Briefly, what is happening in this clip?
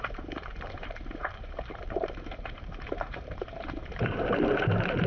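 Water recorded by a submerged camera.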